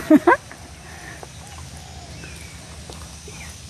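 A few faint, short bird calls over quiet open-air background.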